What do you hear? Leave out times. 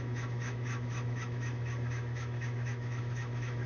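A small machine running.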